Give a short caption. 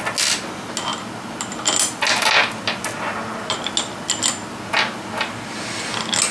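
Irregular metallic clinks and taps from steel cap screws, a hex key and aluminium lathe headstock parts being handled and fitted together by hand, over a steady low hum.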